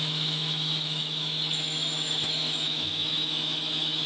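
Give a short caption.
HC-9700 soft-forming edge banding machine running unloaded, a steady motor hum with a high whine.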